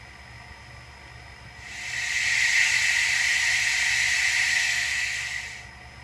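Steam hiss played by a model steam locomotive's Tsunami DCC sound decoder through its small speaker. It fades in about one and a half seconds in, holds steady for about four seconds, then fades out.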